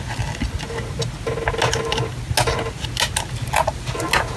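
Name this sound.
craft supplies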